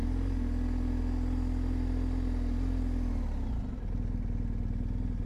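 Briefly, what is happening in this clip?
BMW GS boxer-twin motorcycle engine running at road speed.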